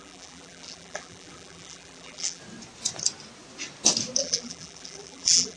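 Scissors snipping crochet yarn: scattered light clicks and handling noises, with two sharp snaps about three and a half and five seconds in.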